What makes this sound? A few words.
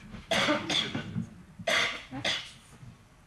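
cough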